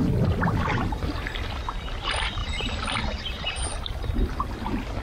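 Gentle water lapping and sloshing at the lake's edge, under a low rumble, with scattered light clicks and taps.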